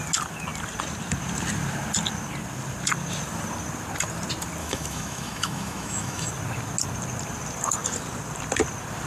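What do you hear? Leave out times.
Eating sounds: a metal spoon scraping and tapping in a banana-leaf parcel of steamed anchovies, with chewing and lip smacks, heard as irregular sharp clicks.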